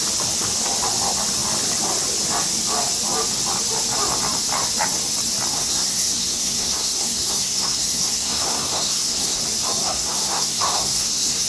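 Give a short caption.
A flamingo flock calling in short, scattered bursts, a few louder than the rest, over a steady high-pitched hiss.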